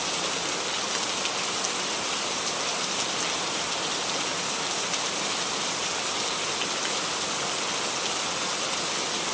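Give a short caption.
Steady, even hiss of falling water, with little low rumble.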